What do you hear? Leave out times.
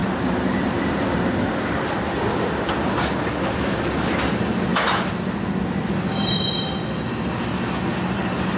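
A freight train passing close by: the GE diesel locomotives run past first.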